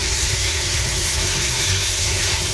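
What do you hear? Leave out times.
Philips OneBlade electric shaver running steadily as it is drawn over beard stubble on the jaw and neck: an even motor hum with a hiss over it.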